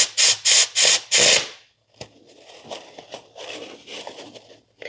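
Five short hissing blasts from a compressed-air blow gun in the first two seconds, the last one longest, blowing metal shavings out of a freshly tapped bolt hole in an aluminium cylinder head. Softer rubbing and rustling of paper shop towels follows.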